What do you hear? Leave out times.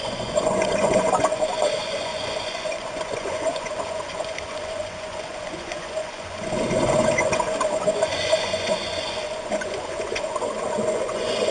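Scuba breathing through a regulator heard underwater: recurring hissy breaths and gurgling rushes of exhaled bubbles, over a steady hum.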